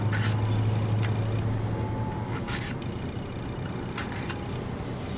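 Thin Global GS-1 utility knife cutting into a red pepper on a wooden cutting board: about five short, crisp cuts through the skin, spaced a second or so apart.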